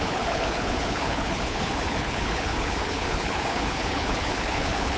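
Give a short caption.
Steady rush of the Hatzbani stream's rapids, water pouring over rocks and small cascades.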